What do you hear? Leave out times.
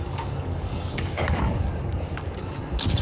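Handling noises from unboxing.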